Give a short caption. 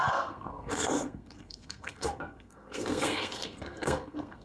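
Close-miked eating: biting into and chewing a large chunk of sauced pork, with a few louder bites and many short wet mouth clicks between them.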